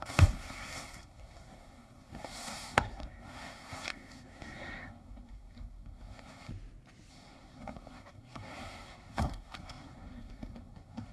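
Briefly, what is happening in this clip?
Book pages being turned and handled, papery rustles with three sharp knocks.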